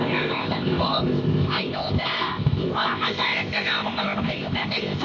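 Women's voices talking and exclaiming with swooping pitch, loudest about two to three seconds in, over the steady running of a vehicle engine nearby.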